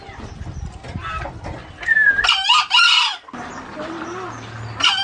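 Green junglefowl (Gallus varius) rooster crowing: a short, harsh two-part crow about two seconds in, and another starting near the end.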